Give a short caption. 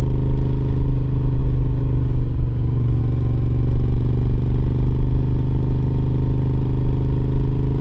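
2021 Moto Guzzi V7 850 Special's transverse V-twin, breathing through a Mistral short conical exhaust with dB killers in, under way on the road.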